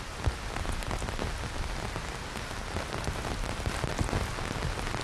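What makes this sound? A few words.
rain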